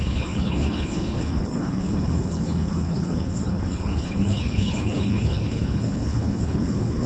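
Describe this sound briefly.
Steady chorus of insects chirring, with a low rumble underneath and a couple of short pulsing trills.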